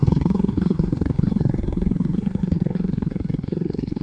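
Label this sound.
motocross bike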